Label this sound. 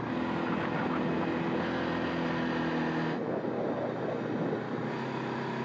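ATV engine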